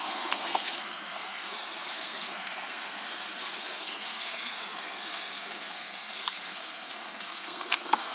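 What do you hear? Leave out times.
Forest insects trilling in a steady high-pitched chorus.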